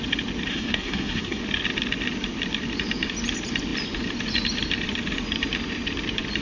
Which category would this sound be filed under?
Soundscapes > Nature